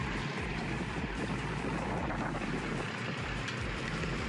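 Steady engine and road noise of a car being driven, with a heavy, uneven low rumble.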